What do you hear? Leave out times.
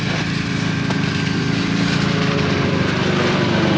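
Ski-Doo snowmobile engine running as the machine comes across the ice towing a sled, its note dropping as it slows.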